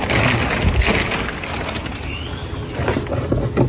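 Plastic sheeting rustling as it is pushed aside, with things on a workbench being handled: a few light knocks and clicks. The rustling is busiest in the first second or so.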